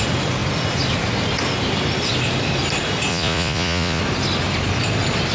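Outdoor farmyard ambience: steady low background noise with faint, scattered bird chirps and a single sharp click about one and a half seconds in.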